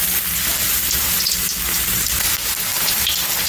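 Battered okra deep-frying in hot oil in a wok: a steady sizzle with scattered crackling pops.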